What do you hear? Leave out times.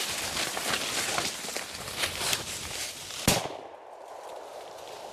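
Brush and dry leaves rustling and snapping underfoot while pushing through thick cover.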